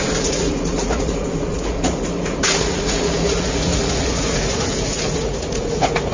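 Cardboard being sliced into strips by the rotary circular knives of a RIDER strip-cutting machine: a steady high hissing rasp over a faint machine hum, with a couple of sharp clicks about one and a half and two and a half seconds in.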